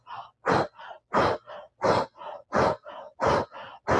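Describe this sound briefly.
A woman breathing rapidly and forcefully through the mouth in a quick energizing breathwork pattern.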